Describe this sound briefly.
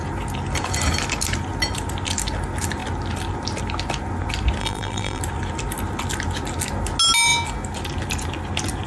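Black Shiba Inu chewing dry kibble from a hand, a long run of small crunches.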